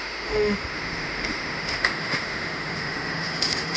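Handling noise: scattered light clicks and knocks as an item is taken off a wall shelf and the phone is carried, with a cluster of sharper clicks near the end. A short low falling tone is heard about half a second in, over a steady background hum.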